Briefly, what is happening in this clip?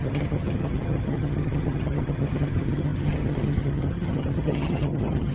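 Steady rumble of a moving bus's engine and road noise, with wind from the open window buffeting the microphone.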